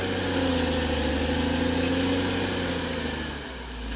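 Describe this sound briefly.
Caterpillar D6R XL bulldozer's diesel engine working under load.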